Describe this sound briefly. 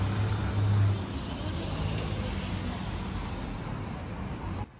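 Street traffic.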